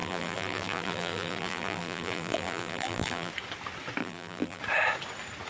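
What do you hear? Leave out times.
Cap of a small plastic Sprite bottle being twisted open by hand: sharp plastic cracks and clicks.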